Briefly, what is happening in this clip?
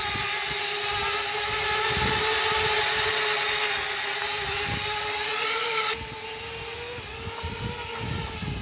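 Small homemade cardboard quadcopter's four propellers and electric motors buzzing steadily in flight, a droning tone that wavers slightly in pitch.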